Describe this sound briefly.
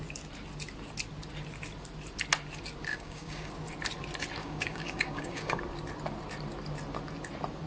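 A domestic cat biting and chewing a sprinkle-covered food treat close to the microphone: many small, irregular crunches and wet clicks of its teeth and mouth, over a low steady hum.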